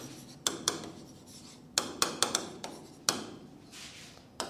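Stylus pen tapping and rubbing on the glass of an interactive touchscreen whiteboard as letters are written: a string of sharp, uneven clicks, several in quick succession about two seconds in.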